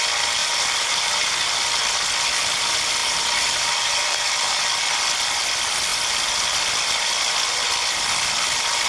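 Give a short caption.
Band saw ripping lengthwise through a solid-wood beam: a steady, mostly high-pitched cutting noise that runs without a break.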